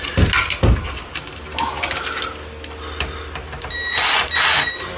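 Compact Ridgid cordless drill/driver driving a receptacle mounting screw: two short runs of the motor near the end, after two light knocks about half a second and a second in.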